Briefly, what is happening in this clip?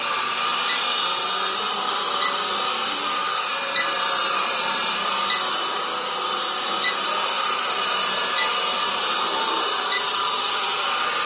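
Blade SR 120 micro RC helicopter in flight.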